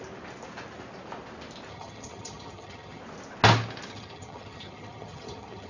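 A metal tin of grease is set down on a workbench with one loud thud about three and a half seconds in. Small scattered ticks and a faint hiss run underneath.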